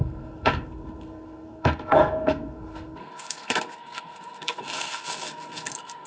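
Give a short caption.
Scattered clicks, knocks and rustles of objects being handled.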